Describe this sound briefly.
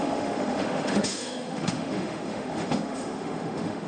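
Diesel locomotives rolling slowly through a rail yard.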